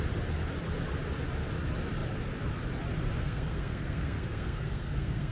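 Steady low rumble of street traffic with a noisy hiss above it, holding level throughout.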